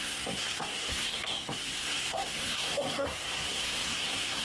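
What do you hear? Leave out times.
Sliced vegetables sizzling steadily as they stir-fry in a non-stick wok.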